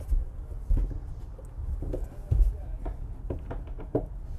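Footsteps and camera handling on a boat's deck: a few dull thumps and scattered light clicks and knocks, with no steady sound.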